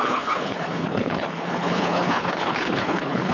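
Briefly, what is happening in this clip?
A car accelerating away with its engine running under loud rushing wind and road noise buffeting the microphone.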